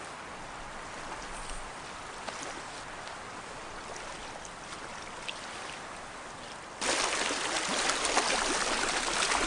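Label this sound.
wind and water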